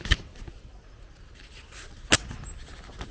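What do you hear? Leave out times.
A few sharp, irregular clicks and snaps.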